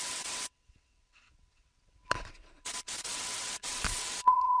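Bursts of TV-style static hiss that switch on and off abruptly, with two short thumps between them. About four and a half seconds in, a steady single-pitch test-tone beep starts and holds.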